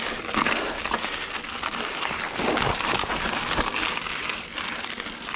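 Diamondback Recoil mountain bike rolling over loose desert dirt and gravel: the tyres crunch and crackle steadily, with scattered clicks and small rattles.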